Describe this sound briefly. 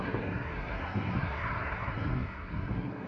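The four CFM56 jet engines of an Airbus A340-300 at take-off thrust as it lifts off and climbs away: a loud, rough rumble that wavers in level.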